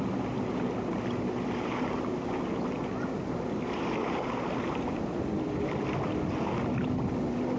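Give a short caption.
Wind on the microphone and small waves lapping at the lakeshore, with the low drone of a distant motorboat engine that shifts slowly in pitch.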